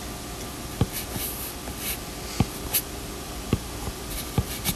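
Stylus drawing on an iPad's glass screen: faint, irregular taps of the tip with a few short soft scrapes as sketch lines are drawn.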